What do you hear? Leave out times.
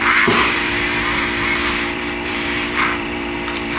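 Small battery-powered electric eraser running with a steady whir.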